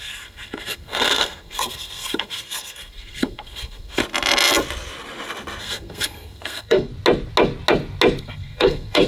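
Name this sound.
knife chopping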